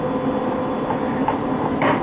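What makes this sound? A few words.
screwdriver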